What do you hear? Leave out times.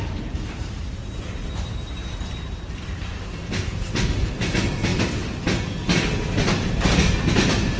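Covered hopper cars of a freight train rolling over rail diamond crossings, their wheels clacking sharply and in quick runs as each set of wheels hits the crossing gaps, over a steady low rumble.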